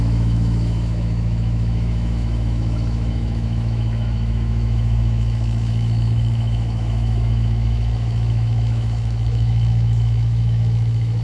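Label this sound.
boat engine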